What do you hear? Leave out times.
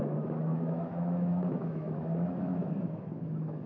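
Fireworks going off: scattered sharp bangs and crackles at irregular intervals.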